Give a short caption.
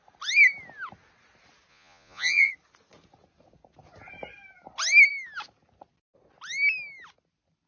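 A young kitten mewing over and over.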